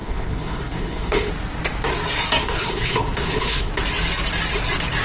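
A metal spoon stirring boiling teriyaki sauce in a tall stainless steel stockpot, with several light clinks of the spoon against the pot.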